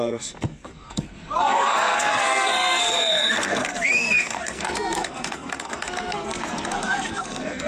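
Crowd of spectators breaking into loud shouting and cheering about one and a half seconds in, many voices at once with a whistle among them, slowly dying down: the reaction to a missed penalty kick. Just before it, a short sharp knock as the ball is kicked.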